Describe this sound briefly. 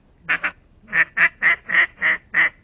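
Mallard-hen duck call blown in quacks: a quick triple quack, two doubled quacks.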